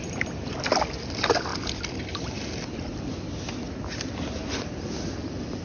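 Water sloshing and splashing, with two sharper splashes about a second in.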